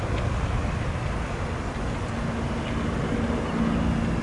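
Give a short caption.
Jet airliner engines at the airport: a steady low rumble.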